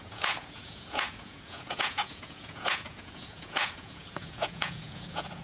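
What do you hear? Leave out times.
Kitchen knife chopping through a raw carrot and striking a cutting board.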